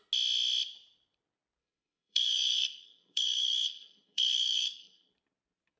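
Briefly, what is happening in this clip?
Fire alarm horns sounding an agent (suppression-discharge) alarm, set off from a halon release pull station. Short, high-pitched blasts come in groups of three with a pause between groups, the temporal-three evacuation pattern.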